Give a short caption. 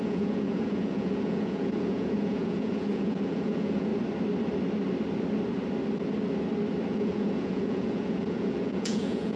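A steady mechanical hum.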